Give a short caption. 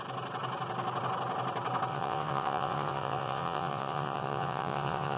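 Scroll saw running steadily, its #3 non-reverse-tooth blade sawing through a one-inch laminated walnut block. The sound is even throughout.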